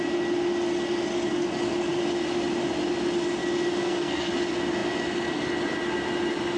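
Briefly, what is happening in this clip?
Airbus A318's CFM56 jet engines running with a steady hum and a thin high whine over a broad rush of noise.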